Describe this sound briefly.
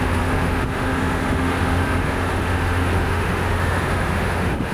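A car driving at speed on a paved road, with steady road and tyre noise and a low hum underneath.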